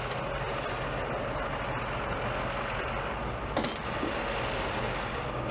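A vehicle engine idling steadily, with a single short knock a little under four seconds in.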